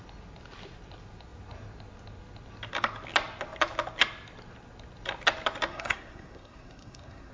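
Quick clusters of small plastic clicks and taps as the drain valve at the bottom of a diesel fuel water-separator bowl is handled by gloved fingers. One cluster comes about three seconds in and another about five and a half seconds in, over a faint low hum.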